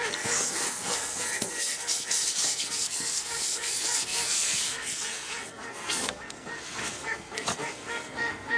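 Waterfowl calling over and over in short honking calls, several a second, over a loud rushing hiss that eases about five and a half seconds in. Two sharp knocks sound near the end.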